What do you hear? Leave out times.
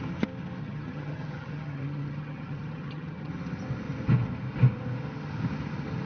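John Deere crawler dozer's diesel engine running steadily as the machine works through the logging slash.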